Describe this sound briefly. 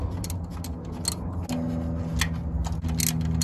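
Hand ratchet clicking in short, uneven strokes as it tightens the new water pump's bolts down onto the gasket.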